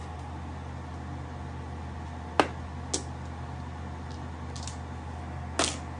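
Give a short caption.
Mahjong tiles clacking as players draw and discard them: sharp single clicks at irregular intervals, a couple of dozen in all, over a steady low hum.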